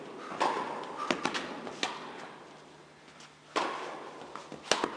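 Tennis balls being hit by rackets and bouncing on an indoor court: a series of sharp hits, about eight, that echo in the hall. The loudest are about three-quarters of a second in and near four seconds.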